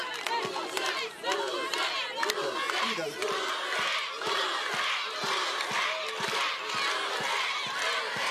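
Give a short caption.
Large crowd cheering and shouting, many voices at once.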